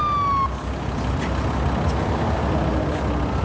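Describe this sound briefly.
Emergency vehicle siren wailing.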